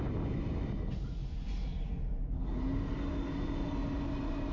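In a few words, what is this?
hand dryer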